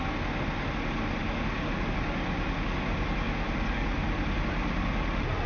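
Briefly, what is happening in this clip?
Heavy diesel engine idling steadily, as of a fire engine standing at the scene.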